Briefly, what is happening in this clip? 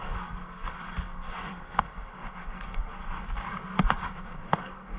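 Handling noise from a spinning fishing rod and reel: scattered small clicks and rubs over a steady outdoor hiss.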